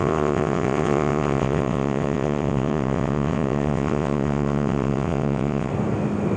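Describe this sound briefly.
Yamaha R15 motorcycle's single-cylinder engine under way.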